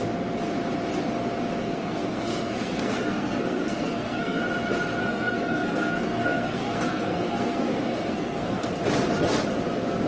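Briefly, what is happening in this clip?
Bombardier T1 subway car heard from inside as it runs along the track: a steady rumble of wheels and running gear.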